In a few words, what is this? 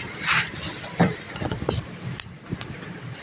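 clicks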